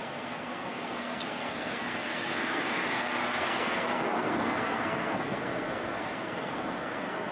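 A road vehicle passing by, rising to its loudest about three and a half seconds in and then fading, over steady traffic noise.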